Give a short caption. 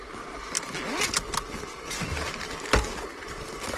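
Clicks, knocks and scrapes of a camouflage shotgun and gear being handled in a pickup cab.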